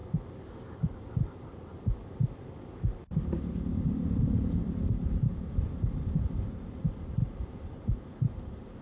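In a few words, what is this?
thumping beat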